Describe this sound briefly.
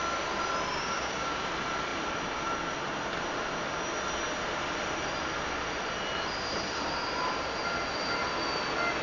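Boeing 777 jet engines running as the airliner rolls out along the runway after landing.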